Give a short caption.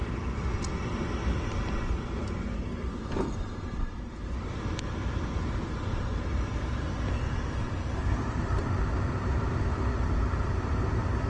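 Gas furnace running with its burners firing and the blower on.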